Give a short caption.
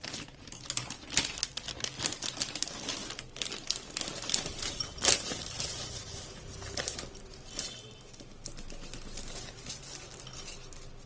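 Plastic packet of frozen sweet corn crinkling as it is opened and handled, with the kernels being poured and clicking into a glass bowl.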